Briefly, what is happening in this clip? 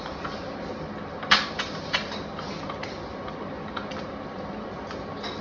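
Egg frying in oil in a non-stick pan.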